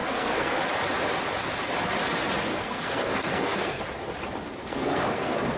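Small waves washing onto the shore in several swells, the loudest about three and a half seconds in.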